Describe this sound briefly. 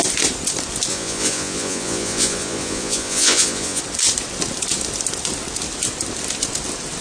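Fire crackling in a fireplace: a soft, steady rushing hiss under scattered sharp pops and snaps.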